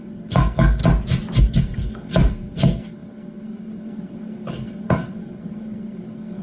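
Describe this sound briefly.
Kitchen knife chopping fresh lemongrass finely on a thick wooden cutting board.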